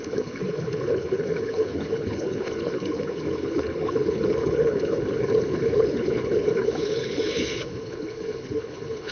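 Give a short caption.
Underwater scuba breathing: a steady low rush of exhaled bubbles that swells and fades in long, slow waves.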